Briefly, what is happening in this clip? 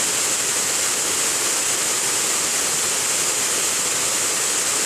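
Waterfall plunging into a rocky pool: a loud, steady, unbroken rush of falling water.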